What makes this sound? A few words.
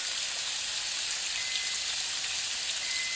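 wind chime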